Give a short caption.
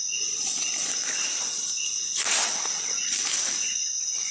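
Footsteps on a wet, muddy, leaf-covered forest trail, coming in bursts.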